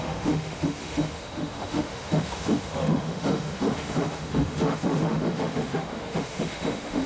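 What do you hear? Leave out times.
Queensland Railways C17 class 4-8-0 steam locomotive No. 720 working past under power after departing, its exhaust beating in a steady, regular rhythm with steam hissing.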